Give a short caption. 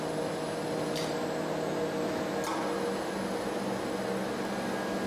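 Steady electric machine hum, typical of a chocolate tempering machine running. A few light metallic clicks and taps come with it.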